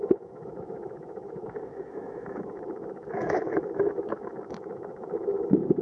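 Underwater ambience: a steady muffled rumble with scattered clicks and crackles, and a louder patch of crackling about three seconds in.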